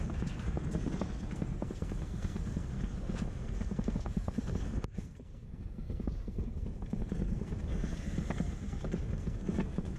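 Kamp Rite tent cot's rainfly flapping and rattling in very strong wind: a constant racket of fabric snaps and clatter over rushing wind, with a short break near the end.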